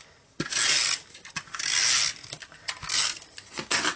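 Stampin' Up! SNAIL adhesive tape runner rolled in short strokes across the back of a cardstock strip, about three scratchy runs of tape with light clicks of the dispenser between them.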